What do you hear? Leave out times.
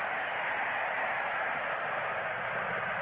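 Passenger coaches behind an English Electric Class 50 diesel rushing past at speed: a steady rush of wheel-on-rail noise, with a low rumble underneath.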